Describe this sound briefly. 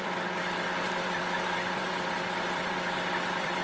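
Diesel engine of a truck-mounted mobile crane running steadily at a constant speed while it holds and lowers a heavy load.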